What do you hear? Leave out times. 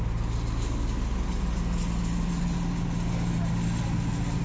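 Street traffic dominated by a double-decker bus's diesel engine running alongside with a steady low hum.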